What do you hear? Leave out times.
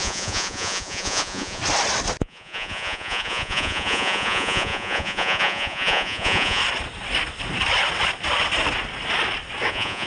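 Fire hose nozzle spraying a stream of water onto burning debris: a loud, steady rushing hiss.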